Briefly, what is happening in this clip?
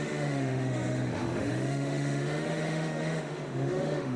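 Lifted Dodge Ram mud truck on tractor tires revving hard as it churns through deep mud and water. The engine note dips and climbs several times as the throttle is worked, over a constant wash of mud and water spraying from the tires.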